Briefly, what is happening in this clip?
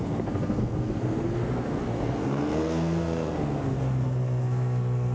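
Rotax engine of a Dominator gyroplane running as it rolls along the runway.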